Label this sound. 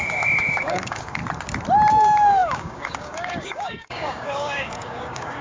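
whistle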